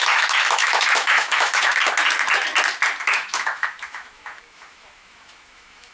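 Audience applauding with dense clapping that thins out and dies away about three and a half to four and a half seconds in.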